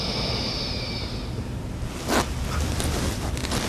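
A dog shifting on a fabric cushion, rustling briefly twice, the second time louder, near the end. Before that, a high, thin whine lasts about a second and a half.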